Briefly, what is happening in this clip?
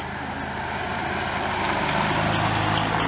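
Vintage cars' engines running as the cars drive past one after another through a bend, the first one loud and close with a steady engine note.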